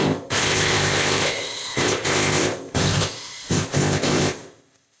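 Cordless drill driving 3-inch screws through a pine 2x4 mounting board into the wall. There is one longer run, then three shorter bursts as the screws seat, and it stops shortly before the end.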